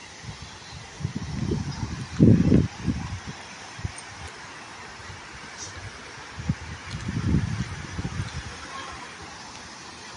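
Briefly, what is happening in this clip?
Wind buffeting a phone's microphone in two low rumbling gusts, the first the louder, over a faint steady background hiss.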